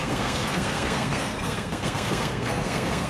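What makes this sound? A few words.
freight train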